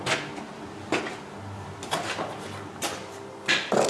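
Metal tools and chainsaw parts being picked up and set down on a workbench: a string of separate clinks and clunks, about seven, the loudest few near the end.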